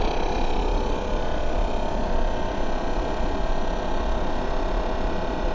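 ATMAN ATOM-2 battery-powered aquarium air pump running at a steady hum, pushing air through an airstone in a tub of water. The pump is loud.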